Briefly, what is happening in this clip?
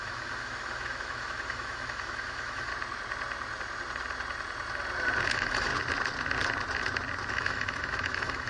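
Robin DR400 light aircraft's piston engine droning steadily, heard inside the cockpit as it comes in to land on a grass runway.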